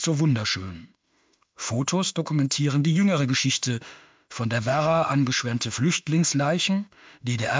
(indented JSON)
{
  "title": "auf dem heldrastein",
  "date": "2009-08-16 22:18:00",
  "description": "Produktion: Deutschlandradio Kultur/Norddeutscher Rundfunk 2009",
  "latitude": "51.11",
  "longitude": "10.19",
  "altitude": "501",
  "timezone": "Europe/Berlin"
}